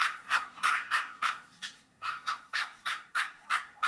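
Dog barking rapidly and without a break, a steady run of short, high-pitched barks at about three a second.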